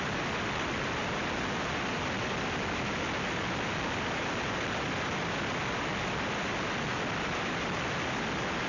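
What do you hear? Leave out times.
Steady rush of airflow over a microphone mounted outside a light aircraft cruising at about 165 knots. It is an even, unbroken hiss, with no engine or propeller note standing out.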